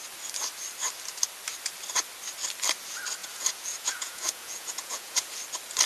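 Knife blade shaving curls off a wooden stick to make a feather stick: a quick, irregular run of short scraping strokes.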